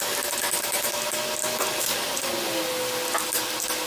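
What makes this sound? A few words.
laminating roller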